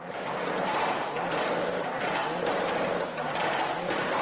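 Two Mitsubishi Lancer Evolutions' turbocharged four-cylinder engines being revved with anti-lag, their exhausts crackling and popping continuously while the engine pitch rises and falls.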